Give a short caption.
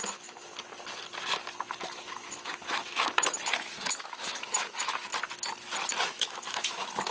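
Maremma sheepdog puppy eating from a small plastic tub: a fast, irregular run of clicks and smacks from its mouth and the tub.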